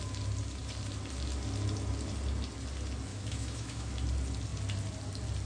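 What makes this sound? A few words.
frying oil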